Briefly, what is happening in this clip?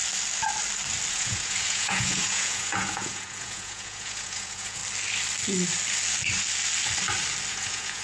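Shrimp sizzling in hot oil in a nonstick frying pan while a spatula scrapes and knocks against the pan, lifting them out.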